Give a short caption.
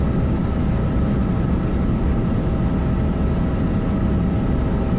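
Helicopter in flight: loud, steady rotor and engine noise with a constant high whine, unchanging throughout.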